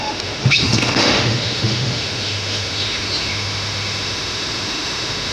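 Rhesus macaques: a sudden loud scuffle with sharp high squeaks about half a second in, then a few faint short high squeaks.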